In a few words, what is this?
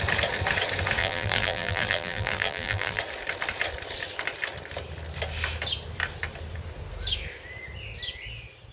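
stationary engine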